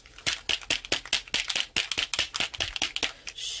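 A small bottle of pearl alcohol ink being shaken, the mixing ball inside rattling as a quick run of clicks, about six a second, that stops shortly before the end.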